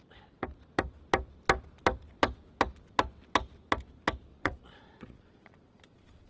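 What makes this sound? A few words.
wood splitting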